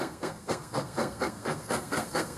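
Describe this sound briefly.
An Avonside saddle-tank steam locomotive working hard with a heavy freight train.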